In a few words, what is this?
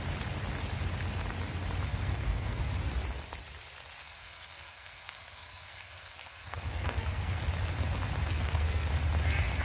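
rain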